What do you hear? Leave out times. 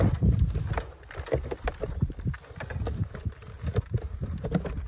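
Irregular rustling, scraping and soft thuds of soil being worked by hand around the base of a frost-free hydrant's standpipe in a narrow hole.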